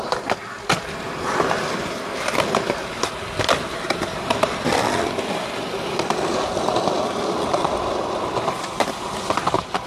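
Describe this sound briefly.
Skateboard wheels rolling on asphalt, with irregular sharp clacks and cracks of the board and trucks striking the pavement.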